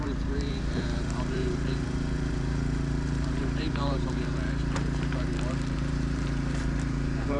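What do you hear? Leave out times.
A steady low engine drone running without change, with faint voices of people talking in the background.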